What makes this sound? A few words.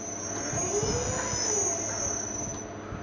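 insect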